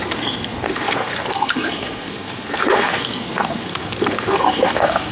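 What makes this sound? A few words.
kayak paddle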